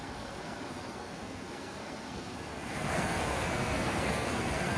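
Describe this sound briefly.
Masutobi Falls on the Katashina River: a steady rush of abundant whitewater pouring over and churning between rock ledges.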